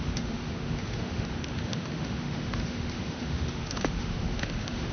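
Light rain pattering: a steady hiss with scattered small drop taps close by.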